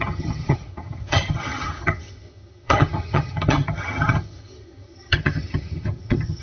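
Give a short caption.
Metal tools working the brass venturi nut of a Thermador gas range burner: repeated bursts of metal clicking and scraping as the nut is turned, separated by short pauses.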